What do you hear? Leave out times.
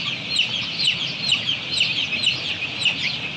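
Many young domestic chicks peeping together: a dense, unbroken chorus of short, high-pitched cheeps.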